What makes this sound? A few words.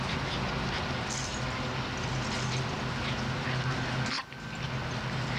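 puppy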